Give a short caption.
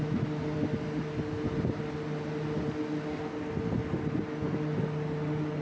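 A steady low mechanical hum with a few overtones.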